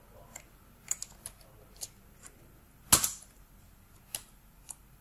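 Sparse clicks from computer keys being pressed one at a time, about seven in all, with one much louder clack about three seconds in.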